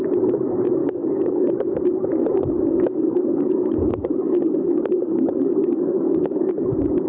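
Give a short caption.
Muffled underwater sound picked up through a camera's waterproof housing: a steady low hum with scattered sharp clicks and occasional low rumbles.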